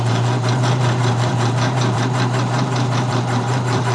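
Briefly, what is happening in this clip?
Drill press running at its lowest speed, its motor giving a steady hum while an old drill bit bores a hole into hard maple.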